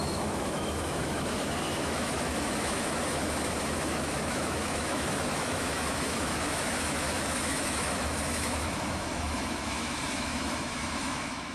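V/Line VLocity diesel multiple unit train passing over a steel girder bridge: its underfloor diesel engines hum while the wheels rumble steadily on the rails. The sound fades away near the end as the train moves off.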